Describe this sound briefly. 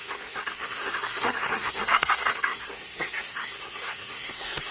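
German Shepherds rough-housing.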